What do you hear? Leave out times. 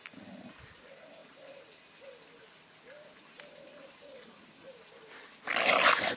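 Staffordshire bull terrier puppy and adult dog tugging a stick, with faint wavering play growls.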